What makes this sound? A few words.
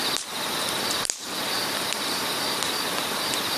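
bonfire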